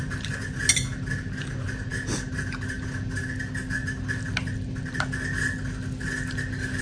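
An eating utensil clinking against a bowl a few times, the sharpest clink about half a second in, over a steady faint hum.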